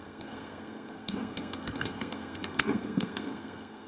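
Computer keyboard being typed on: an irregular run of light key clicks, one early tap, then a quick flurry in the middle and a few more near the end.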